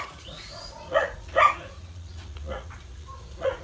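A dog barking in the background: a few short, separate barks over a steady low hum.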